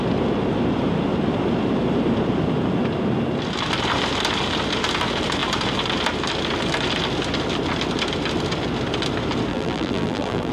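Crystal potash running out of a steel bin under a Vibrafloor reclaimer: a steady low rumble, joined about three and a half seconds in by a dense hissing crackle of many small clicks as the granules pour and strike the steel.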